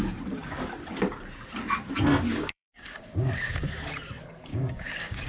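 Wind buffeting the microphone on an open boat deck, an uneven gusty rumble with hiss. It cuts out briefly about two and a half seconds in, then goes on in uneven pulses.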